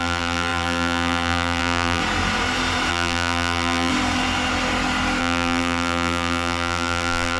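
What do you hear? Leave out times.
Electric machine polisher running at a steady speed with a soft black finishing pad and fine finishing compound worked across car paint: the last finishing stage, taking out fine marring. A constant motor hum with a steady whine over it.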